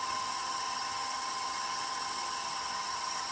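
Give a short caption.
Wood lathe running at speed, a steady high-pitched motor whine with a spinning workpiece.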